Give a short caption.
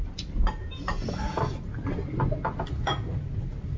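Eating sounds at a table: scattered small clicks and clinks of spoons and fingers on bowls and plates, with mouth noises of chewing.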